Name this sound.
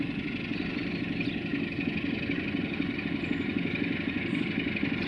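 diesel locomotive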